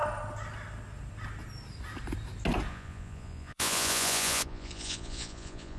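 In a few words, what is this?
static noise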